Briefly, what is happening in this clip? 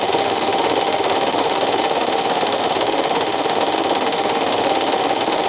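Home-movie film projector running: a steady, rapid mechanical clatter of the film advance with a constant motor whine.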